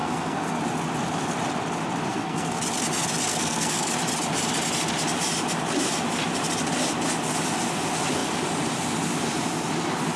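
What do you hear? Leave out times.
Fire engine's diesel engine and pump running steadily at pumping speed, a loud continuous mechanical drone.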